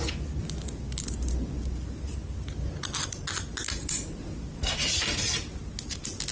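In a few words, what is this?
metal parts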